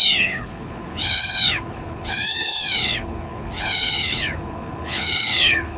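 A black cat meowing five times, about one call every second and a half. Each meow is short and high-pitched and falls in pitch at its end.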